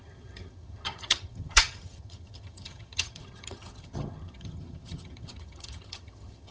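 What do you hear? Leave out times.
Irregular light clicks and taps of hands fitting a foam RC airplane's wing onto the fuselage and handling its small wing bolts, over a low handling rumble.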